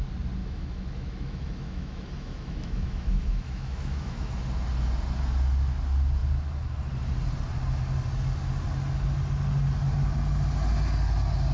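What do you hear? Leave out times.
A car driving on city streets.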